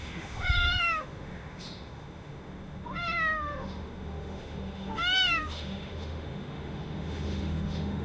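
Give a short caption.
Kitten meowing repeatedly.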